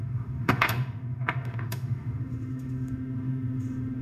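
A few sharp clicks and knocks as a glass pepper grinder is lifted off a countertop and handled: two close together about a second in, then two more a little later, over a steady low hum.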